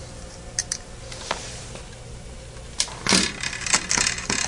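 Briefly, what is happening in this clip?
Small clicks and taps of screws being driven to fasten a 3GL cellular communicator module onto the alarm panel's circuit board.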